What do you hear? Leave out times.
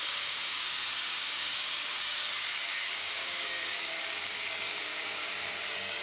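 Angle grinder cutting through a metal propeller shaft.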